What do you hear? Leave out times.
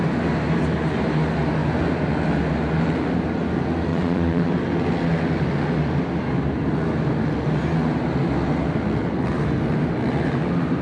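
Engines of several racing quad ATVs running together as one steady, loud din.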